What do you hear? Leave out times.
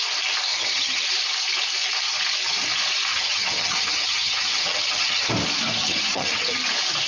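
Small jaer fish deep-frying in hot oil in a steel wok, giving a loud, steady sizzle.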